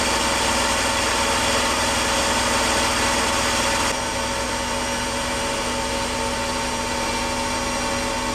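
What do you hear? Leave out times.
Milling machine running.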